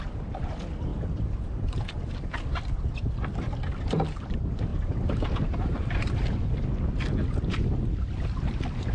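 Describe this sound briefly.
Steady low rumble of wind buffeting the microphone aboard a small outrigger boat in rough weather, with scattered sharp clicks and knocks throughout.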